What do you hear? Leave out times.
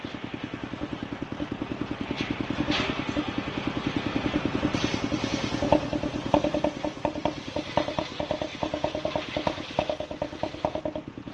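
An engine-driven circular saw bench runs steadily with a fast, even engine pulse. Its blade rips a bayur log lengthwise.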